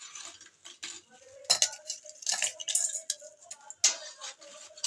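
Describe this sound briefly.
Oreo biscuits being dropped and pressed by hand into a stainless-steel mixer-grinder jar: irregular light clinks and taps against the metal.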